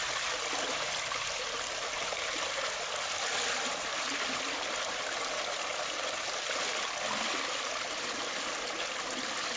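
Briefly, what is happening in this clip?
Stream water pouring from a culvert pipe into a metal basin, splashing steadily as a cloth bag of goose feathers is rinsed and worked by hand in it.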